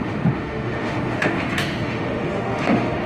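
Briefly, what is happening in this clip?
A lid being pressed and snapped onto a condiment cup on a stainless-steel counter: a scattered series of sharp clicks and taps over a steady background noise.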